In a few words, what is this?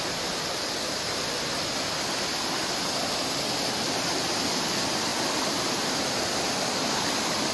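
waterfall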